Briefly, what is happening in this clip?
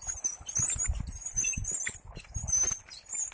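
A bicycle and the homemade two-wheeled cart it tows by a bamboo pole rattling and clicking as they roll over a rough dirt path, with high squeaks.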